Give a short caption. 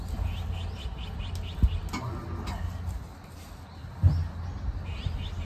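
A small bird chirping in two quick runs of repeated high notes, over a steady low rumble, with two soft knocks in between.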